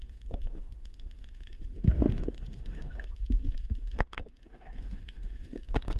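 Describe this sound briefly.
Underwater sound through a GoPro housing: irregular low rushes and thumps of water as the diver moves, with whales singing in the background.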